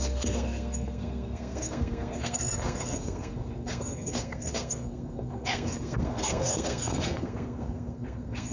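Two dogs moving about right by the microphone: irregular scuffs and knocks, with a few louder bumps about two and a half, five and a half and six and a half seconds in.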